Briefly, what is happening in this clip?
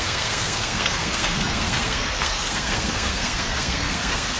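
Heavy rain drumming on a motor grader's cab roof and windows, heard from inside the cab, with low rumbles of thunder swelling and fading several times.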